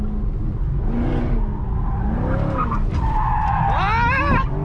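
Car tyres squealing as the car slides through a sharp turn, over a steady low engine rumble, heard from inside the cabin. The squeal wavers at first and grows into a loud rising, warbling squeal about three to four and a half seconds in.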